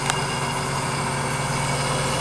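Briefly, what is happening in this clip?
A lathe-mounted tool post grinder and the lathe run steadily, a motor hum with a whine, as the grinding wheel works a practice cam blank into shape.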